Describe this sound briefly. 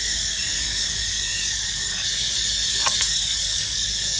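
Steady high-pitched drone of a forest insect chorus, unchanging throughout, with a few small clicks from hands handling food.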